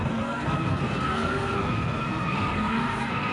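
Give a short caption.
Drift car engines revving hard and falling back over and over.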